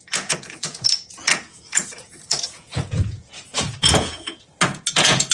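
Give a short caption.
Metal tools and lathe parts being handled: a long run of clinks and knocks.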